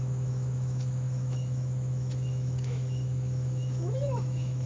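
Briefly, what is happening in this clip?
Outdoor ambience: a steady high-pitched insect chirring, with evenly repeating pulses, over a low steady hum, broken by a few faint light clicks.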